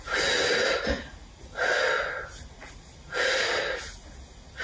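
A woman breathing in a steady rhythm, four short breaths about a second and a half apart, in time with the leg changes of a Pilates single leg stretch.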